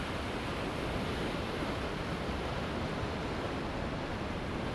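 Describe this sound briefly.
Ocean surf washing onto a sandy beach.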